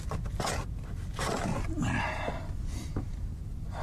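A paintbrush swishing and scraping as it spreads Turbo Poly Seal polyurethane-bitumen sealant along a metal roof seam and dips into the can, in several short rough strokes with a few light clicks.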